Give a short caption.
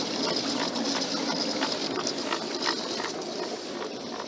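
Water rushing and splashing along a pedal-powered boat under way, with a steady hiss and many small clicks and knocks.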